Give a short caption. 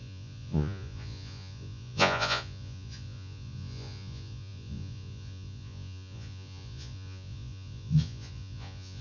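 Steel scissors snipping through a stiff plastic strip.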